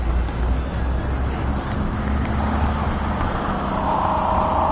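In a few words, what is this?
traffic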